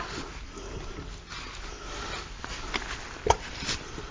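Scattered light clicks and knocks from manoeuvring a car's front subframe on a jack, with one sharper knock about three and a half seconds in.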